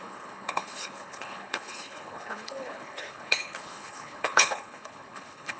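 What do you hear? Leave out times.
Cutlery clinking and scraping against plates and bowls during a meal, in irregular clicks and taps.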